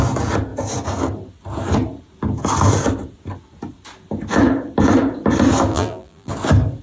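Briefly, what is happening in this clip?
Pencil drawing on a tape-covered wooden block.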